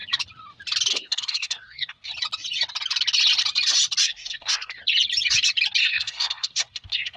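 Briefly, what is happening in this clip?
A flock of budgerigars chirping and chattering, a busy warble of quick high notes that comes in bouts with short lulls between them.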